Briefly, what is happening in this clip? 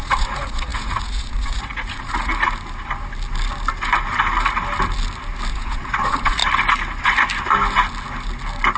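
Suzuki four-wheel drive travelling along a rough sandy bush track: steady engine rumble and body rattle over the bumps.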